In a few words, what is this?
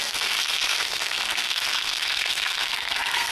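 frying food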